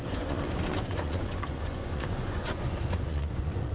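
A car driving, a steady low rumble of engine and tyres with scattered faint ticks.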